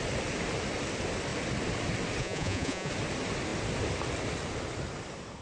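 Steady rush of a small stream cascading over rocks, fading out near the end.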